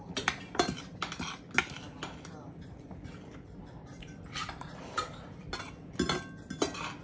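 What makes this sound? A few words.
cutlery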